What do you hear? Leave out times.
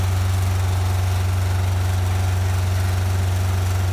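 Heavy engine running steadily at idle with a strong low hum.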